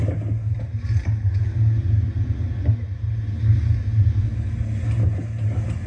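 Jet ski running at speed: a steady, loud engine drone mixed with wind buffeting the microphone.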